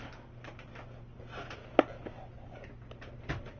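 Cardboard toy packaging being handled and pulled open: light rustling and scraping with scattered clicks, and one sharp snap about two seconds in.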